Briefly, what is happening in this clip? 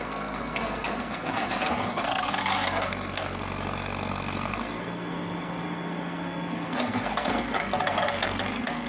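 Caterpillar backhoe loader's diesel engine running, its note shifting with load as the backhoe digs, mixed with frequent cracks and knocks of roots and branches breaking and the bucket working through the soil.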